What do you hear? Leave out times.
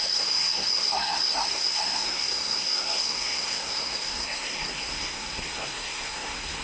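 A steady, high-pitched insect drone, with scattered faint bird chirps.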